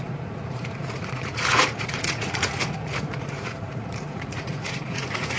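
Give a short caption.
Paper wrapper of a sterile glove pack rustling and crinkling as it is opened and unfolded by hand.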